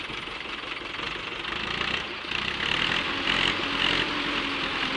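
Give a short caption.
Ursus C-360 tractor's four-cylinder diesel engine running close up, its speed rising as the TUR 2B front loader works the silage.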